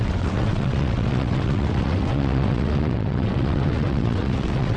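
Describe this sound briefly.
Loud, steady wind buffeting on the microphone of a motorcyclist's helmet camera at road speed, a dense low rushing noise that drowns out the engine.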